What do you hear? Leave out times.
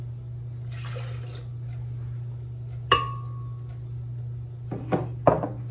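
Ingredients being tipped into a glass blender jar: a short pouring hiss.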